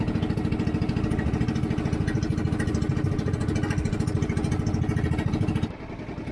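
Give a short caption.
Small engine of a wooden outrigger boat running steadily under way with a rapid, even putter.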